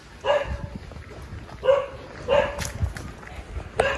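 A dog barking faintly, three short barks spread over a few seconds.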